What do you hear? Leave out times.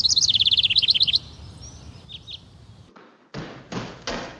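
Birdsong effect.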